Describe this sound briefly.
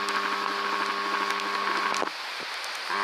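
Train horn: a short, loud toot.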